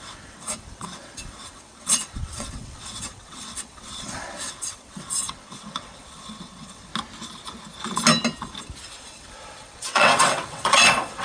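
Hands working the air filter housing on a Bobcat 763 skid-steer: scattered clicks and rubbing of the cover and filter, with a louder scrape about eight seconds in and two more near the end as the filter is pulled.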